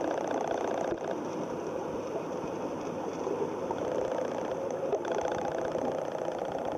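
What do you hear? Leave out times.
Steady mechanical hum and water noise picked up underwater in a koi pond.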